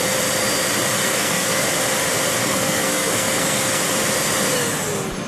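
Upright vacuum cleaner running steadily with a whine, then winding down about four and a half seconds in.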